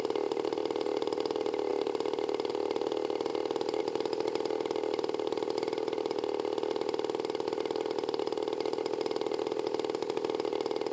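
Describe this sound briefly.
RCGF 60cc rear-exhaust single-cylinder two-stroke gasoline engine running steadily on a test stand, spinning its propeller at an even speed.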